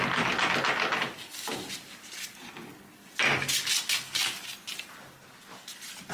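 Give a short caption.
Metal lathe spindle running down.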